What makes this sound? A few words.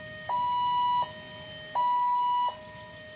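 level crossing alarm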